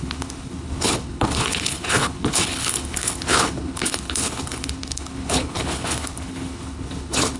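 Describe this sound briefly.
Hands stretching, tearing apart and squeezing a thick, fluffy slime: quiet crackling and soft tearing as the strands pull apart, coming in irregular bursts.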